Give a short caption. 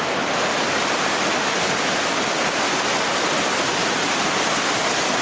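Rushing water of a forest waterfall and mountain river, a steady rush with no pauses.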